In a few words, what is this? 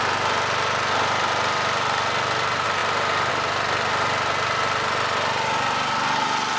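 rain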